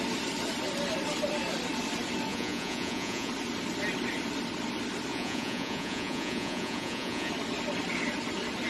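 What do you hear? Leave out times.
A fire truck's engine running steadily: a constant drone with a faint steady hum, and faint voices in the distance.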